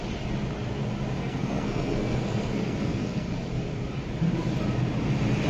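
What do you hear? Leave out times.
MTR M-Train electric metro train running through a station, heard from inside a passenger car: continuous running noise with a steady low motor hum.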